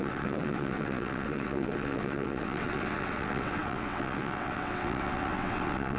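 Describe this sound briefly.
Diesel engine of a Vibromax single-drum road roller running steadily as the machine rolls over loose soil.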